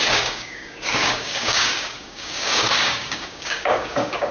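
A ceiling panel lift being handled and adjusted: four short scraping, sliding noises about a second apart.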